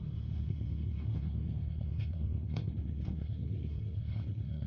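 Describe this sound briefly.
Subaru EJ205 turbocharged flat-four running at a steady idle, its rod bearings freshly replaced, with a few sharp knocks from handling.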